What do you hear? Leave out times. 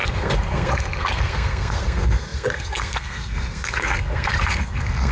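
Viking Frost Fighter rubber boots stepping through watery clay mud: irregular squelches and sloshes as the boots sink in and pull out with each step.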